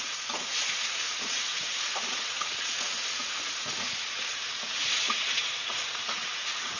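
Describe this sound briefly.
Pieces of marinated bird meat with shallots and fresh turmeric frying in hot oil in a pan, being stirred.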